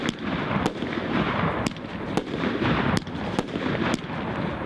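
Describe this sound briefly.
Aerial fireworks going off.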